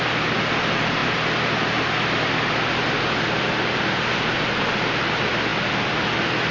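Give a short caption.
Steady rushing of water from aquarium filtration, even and unbroken, over a low steady hum.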